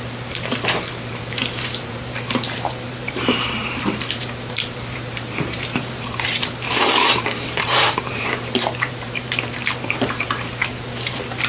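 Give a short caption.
Close-up chewing and biting of cheesy spaghetti and garlic bread: irregular wet mouth sounds and small clicks.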